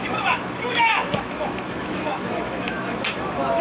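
Short shouted calls from players and coaches on a football pitch, the loudest about a second in, with a single sharp knock a little after three seconds.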